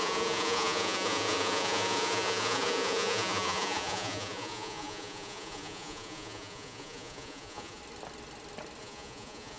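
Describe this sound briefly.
Subaru Legacy Touring Wagon 2.5i's flat-four boxer engine idling.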